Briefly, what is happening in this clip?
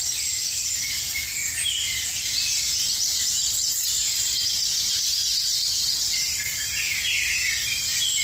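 Forest birds chirping and calling faintly, many short high notes and quick whistled glides, over a steady high buzz of insects.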